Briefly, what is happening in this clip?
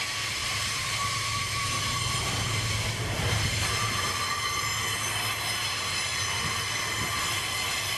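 Freight train of hopper wagons rolling past on a curve.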